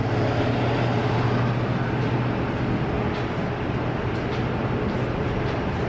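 Steady mechanical hum and rushing noise of subway station machinery, with a constant low drone and a few faint ticks.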